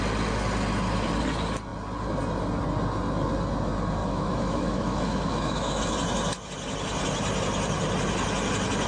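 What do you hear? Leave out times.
Case IH 7140 Magnum tractor's six-cylinder diesel engine running steadily as the tractor is driven.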